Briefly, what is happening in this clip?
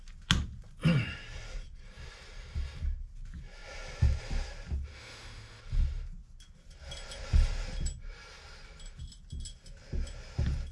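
Small metal clicks, taps and scrapes as a hex key works the set screw of a Moen Posi-Temp shower valve handle.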